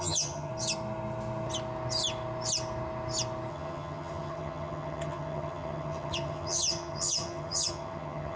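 Chicken chicks peeping in an incubator: about a dozen short, high chirps that each fall in pitch, in runs of three or four with a pause of a couple of seconds midway. A steady hum from the incubator runs underneath.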